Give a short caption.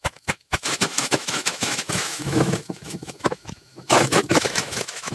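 Mason's trowels working wet concrete and mortar on brick: bursts of gritty scraping as the mix is spread, broken by many sharp taps of steel trowels on bricks.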